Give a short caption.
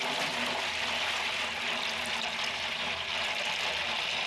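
Liquid poured in a heavy stream into a disposable aluminium foil pan, splashing and sloshing as the pan fills into a smoker's water pan.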